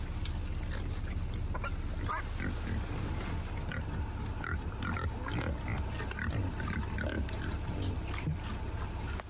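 A group of wild boars feeding close by, grunting and giving many short squeals, with scattered sharp clicks among them.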